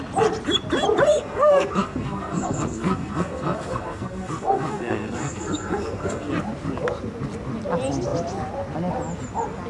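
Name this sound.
dog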